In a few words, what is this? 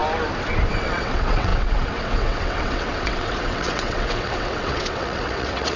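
reversing alarm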